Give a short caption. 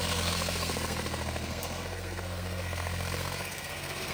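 John Deere tractor's diesel engine running under load while pulling a tine cultivator through ploughed soil. The engine note is steady.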